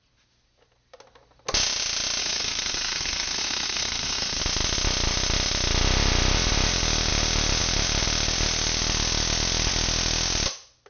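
Magnetic quench spark gap, fed by a flyback transformer with a 104 pF capacitor across its secondary, firing as a fast, rasping train of capacitor discharges. It starts suddenly about one and a half seconds in, grows louder about halfway through, and cuts off abruptly near the end.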